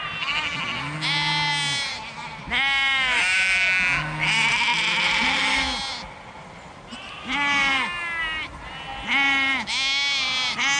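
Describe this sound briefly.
Large flock of sheep and lambs bleating, many calls overlapping, low bleats mixed with much higher-pitched ones.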